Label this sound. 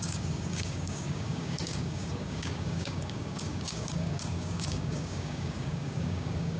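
clicks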